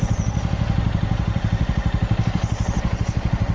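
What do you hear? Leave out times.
Yamaha MT-15's single-cylinder engine running steadily at low revs in a low gear as the motorcycle creeps down a rough stony track. A few sharp clacks of stones and rattles cut in.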